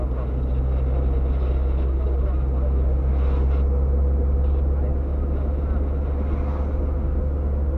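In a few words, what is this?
car interior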